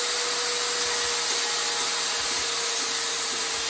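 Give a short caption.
Milwaukee portable bandsaw running steadily with a constant whine, cutting 1/8-inch aluminum bar.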